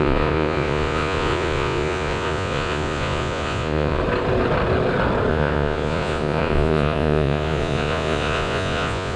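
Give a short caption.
Bridgeport vertical milling machine running steadily, its face-milling cutter taking a pass across the steel face of a power-hammer bottom die to clean out a defect: a constant spindle and cutting noise with a few steady tones.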